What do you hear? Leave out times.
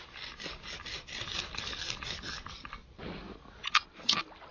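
Fishing tackle being handled: scraping and rubbing with many sharp clicks and rattles.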